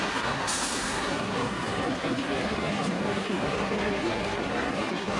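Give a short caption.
A first-generation diesel multiple unit running in with its underfloor diesel engines and wheels rumbling on the track.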